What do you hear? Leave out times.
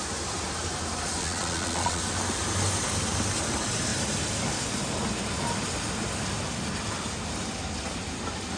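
Steam locomotive and its train of coaches passing, the rail noise building steadily.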